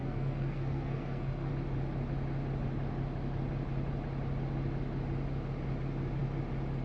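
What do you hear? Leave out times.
Steady mechanical hum inside a car's cabin with a constant low tone and no change in pitch.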